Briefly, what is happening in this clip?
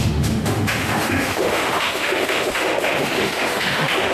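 A small group of people applauding by hand.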